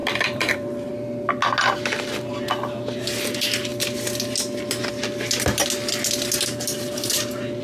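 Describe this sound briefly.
Small hard objects being handled, with scattered light clicks and clatters and short rustling bursts, over a steady hum.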